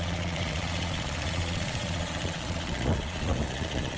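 Engines of two small mini tractors (13 and 9 horsepower) running steadily with a low, even rumble. A brief sharp sound rises over it about three seconds in.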